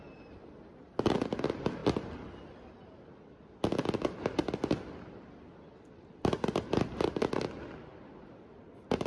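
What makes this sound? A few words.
fireworks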